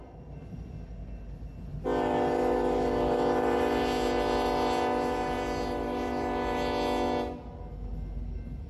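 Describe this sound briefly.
Union Pacific freight locomotive's air horn sounding the grade-crossing signal.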